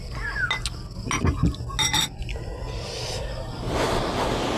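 A metal spoon and dishes clinking: several sharp clinks in the first half, a couple of them ringing briefly like metal on glass. Then comes a soft steady noise for the last two seconds or so.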